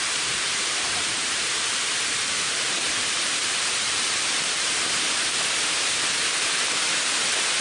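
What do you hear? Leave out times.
Steady rush of flowing water, a dense even hiss with little low rumble.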